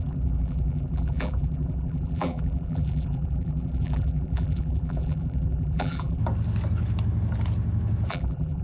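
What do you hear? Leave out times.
Metal spoon tossing a salad in a bowl, with about ten irregular clinks of the spoon against the bowl, over a steady low hum.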